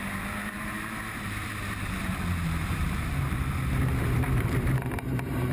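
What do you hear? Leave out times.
Onboard sound of a race pickup truck's engine under hard acceleration on a wet track, its pitch climbing and dropping back several times as it is run through the gears and on and off the throttle, over a steady hiss of rain, spray and wind.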